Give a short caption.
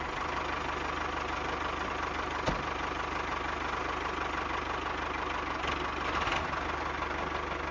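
A steady engine-like running sound, like a small tractor engine idling, as the miniature DIY tractor drives with its water-tank trolley.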